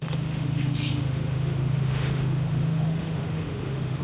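A steady low buzzing hum that shifts in pitch a couple of times, with a few short bird chirps about a second in.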